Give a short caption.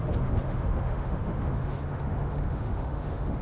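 Steady low mechanical rumble with wind and water noise while a black drum is being fought on a bent rod.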